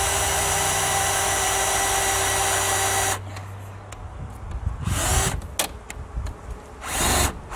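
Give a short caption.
Cordless drill-driver driving a self-tapping screw through a hook-up inlet's flange into the van's sheet-steel side panel.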